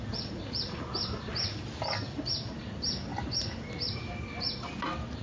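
A small bird calling a regular series of short, high, slightly falling chirps, a little over two a second, which stop near the end. About four and a half seconds in, a sharp clank as an aluminium cooking pot is set down on the wood-fired stove; this is the loudest sound.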